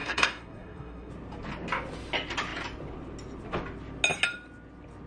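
Chopped zucchini, mushrooms and bell pepper being tossed in a bowl with a tamari and balsamic vinegar marinade: a few short clinks and knocks against the bowl, one cluster at the start, another about two seconds in and another about four seconds in.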